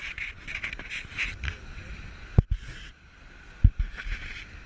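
Sea water rushing and splashing along the hull of a Contessa 32 sailing yacht heeled over in a strong breeze, in uneven surges. Two sharp low thumps stand out, about two and a half and four seconds in.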